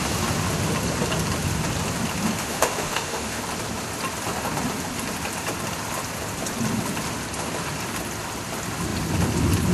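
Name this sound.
thunderstorm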